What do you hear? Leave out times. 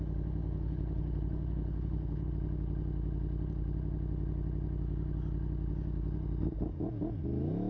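2015 Yamaha R1's crossplane inline-four engine heard from the saddle, with wind rushing past. The revs wind down and hold.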